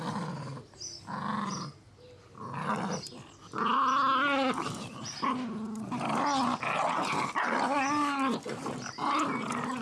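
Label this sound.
dog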